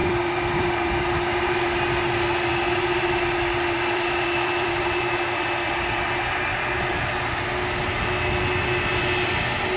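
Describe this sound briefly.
Aircraft turbine engines running steadily: a constant rush of engine noise with a steady whine, and a few high tones that slide slightly in pitch later on.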